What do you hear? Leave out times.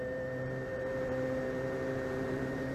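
Electric motor and propeller of an RC model Cessna 150 in flight, heard from on board as a steady hum made of several tones over a light hiss.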